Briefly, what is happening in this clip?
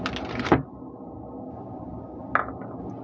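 Paper wrapper of a Lifebuoy soap bar crinkling and rustling in the hands.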